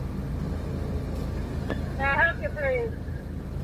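Car engine idling, a steady low rumble, with a brief hesitant 'uh' spoken about two seconds in.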